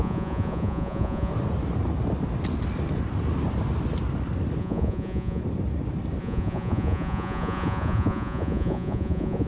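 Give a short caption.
Wind buffeting the microphone while riding a road bike at about 13 mph: a loud, steady rumble.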